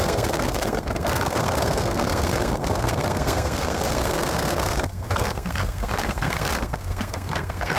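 Thunderstorm noise: a steady low rumble with no sharp cracks, easing a little about five and a half seconds in.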